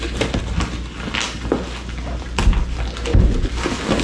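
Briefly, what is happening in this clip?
Plastic shrink-wrap on a boxed product crinkling and rustling as the box is handled and turned over.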